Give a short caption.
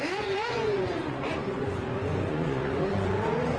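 Sport motorcycle engines held at high revs during stunt riding, the pitch wavering.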